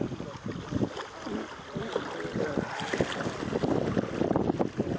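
Small river waves lapping and slapping against the plastic hull of a Perception Patriot 8.6 sit-on-top kayak, in a quick, irregular run of splashes, with wind buffeting the microphone.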